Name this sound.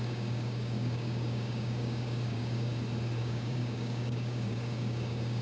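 hum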